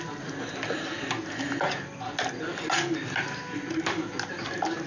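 Steel spoon stirring grated cucumber into thick batter in a steel bowl, with irregular sharp clinks of the spoon against the bowl.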